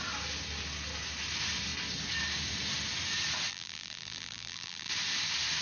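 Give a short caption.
Pork steak sizzling as it sears in hot fat in a shallow metal pan.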